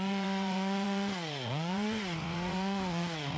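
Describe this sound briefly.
Stihl 193 two-stroke chainsaw blipped up and down several times.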